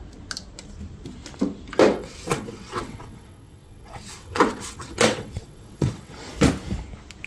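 Scattered clicks and knocks, about ten, irregularly spaced, from hands working at a gas boiler's circulating pump head and wiring.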